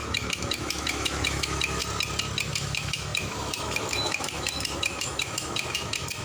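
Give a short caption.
Air-hydraulic bottle jack being pumped by hand with its lever, the pump mechanism clicking in a fast, even run of strokes.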